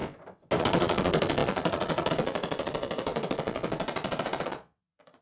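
Small hammer rapidly tapping a sheet-metal panel into place at the door-hinge pillar of a 1939 Citroën U23 truck cab. It is a fast, even run of metallic taps, about ten a second, with a brief break just under a second in. The taps stop sharply near the end, followed by one faint knock.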